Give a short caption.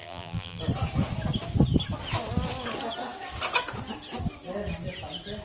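A flock of chickens, hens, roosters and young birds, clucking and calling in many short scattered calls.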